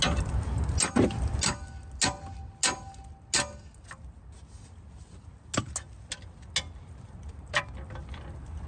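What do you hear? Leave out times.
Hand tools on the steel of a brake caliper bridge bolt: an irregular run of sharp metallic clicks and clanks, some with a brief ring, as a wrench and bar are worked onto the bolt.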